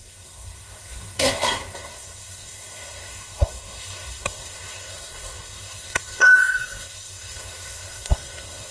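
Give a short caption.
Cauliflower florets simmering and sizzling in oil and water in a kadai, stirred with a silicone spatula.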